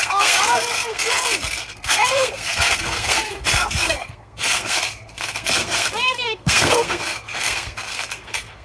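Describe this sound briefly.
Trampoline mat thudding and rattling as a boy bounces and lands on it, picked up by a phone lying on the mat, with several short wordless cries or calls from the boys.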